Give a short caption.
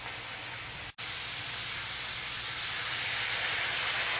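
Beef sizzling in a hot stainless steel pan.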